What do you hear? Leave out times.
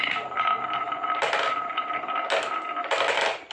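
Glass marbles rolling and clattering down a groove carved in a wooden plank, with a rapid run of clicks.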